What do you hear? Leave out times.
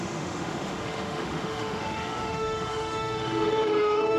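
The projected video's soundtrack, heard over loudspeakers in a large room: a steady hiss.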